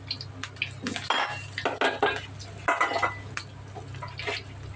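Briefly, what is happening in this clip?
Battered cauliflower florets deep-frying in hot oil in a stainless steel wok, sizzling steadily, while a metal spatula stirs them and knocks against the wok in three bouts, each clink ringing briefly.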